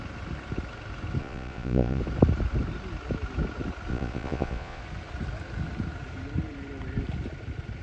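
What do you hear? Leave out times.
Vehicles running on a road, mixed with uneven gusts of wind buffeting the microphone. A faint steady high whine runs underneath.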